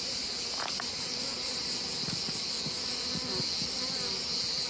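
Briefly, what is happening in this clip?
Insects chirring in a steady, high-pitched, unbroken drone.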